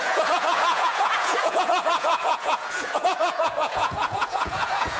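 Studio audience laughing, many voices at once after a punchline.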